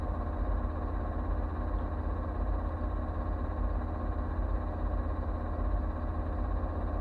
Sound effects > Other mechanisms, engines, machines
A recording of the inside of a train from a recent trip to London using a contact mic.
contact, field, mic, recording, rumble, train